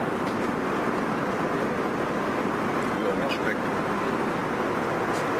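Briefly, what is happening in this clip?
Steady jet airliner cabin noise from a window seat: the even rush of the engines and airflow.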